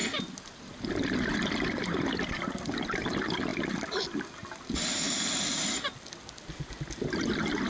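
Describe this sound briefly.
Scuba diver breathing underwater through a regulator: a short hiss with each inhale.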